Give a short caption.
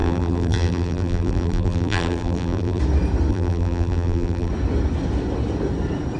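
Covered hopper cars of a long freight train rolling past close by: a steady rumble of steel wheels on rail.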